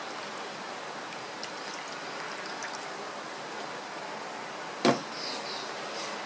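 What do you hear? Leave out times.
Water poured into the plastic water tank of an electric whetstone sharpening machine, a steady stream splashing into the water already in the tank.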